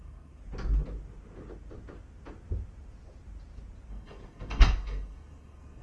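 A room door and a person moving about a small room: a few knocks and clatters, the loudest a sharp knock about four and a half seconds in.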